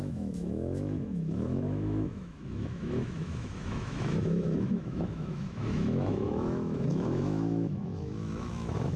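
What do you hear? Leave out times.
ATV engine revving up and down over and over as it is ridden.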